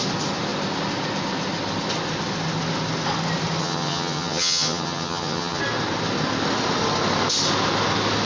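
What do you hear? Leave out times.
Pneumatic liquid-filling machine running with a steady hum.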